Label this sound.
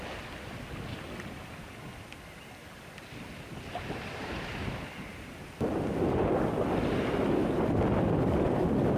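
wind and waves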